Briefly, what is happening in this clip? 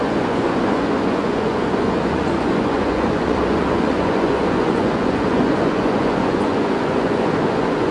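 Steady, even hiss of background noise with no distinct events; the hand-rolling of the grape leaves makes no audible sound above it.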